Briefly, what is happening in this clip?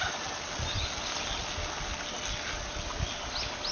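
Steady outdoor hiss with a handful of short, high-pitched animal calls scattered through it.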